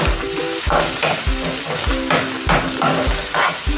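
Onion and ground pork sizzling in oil in an aluminium wok while a spatula stirs and scrapes through them, about two to three scrapes a second over the steady sizzle.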